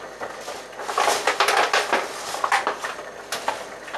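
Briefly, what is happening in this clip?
Irregular clinks, knocks and clatter of dishes and utensils being handled, over a Bosch Logixx washing machine's drum turning wet laundry in its rinse, with soft swishes of water and a faint steady hum.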